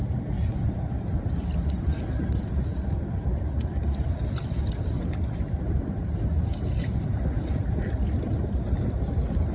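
Shallow floodwater splashing and sloshing as a person steps and reaches into it by hand, over a steady low rumble.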